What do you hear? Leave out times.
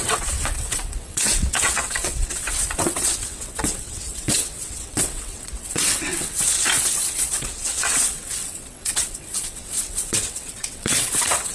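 Irregular sharp cracks and knocks of wood being handled and broken, about fifteen spread unevenly, with crunching and rustling between them.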